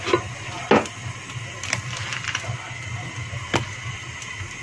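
A few sharp knocks and clicks, the loudest about a second in and another near four seconds, over a low steady hum.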